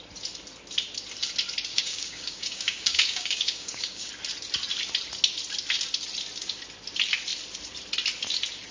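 Water from a kitchen tap running and splashing as a stainless steel mesh tea strainer is rinsed under the stream, the splashing rising and falling unevenly as the strainer is turned in the water.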